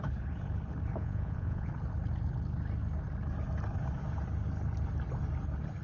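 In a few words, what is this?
boat motor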